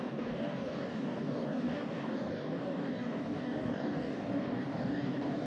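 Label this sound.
aircraft engine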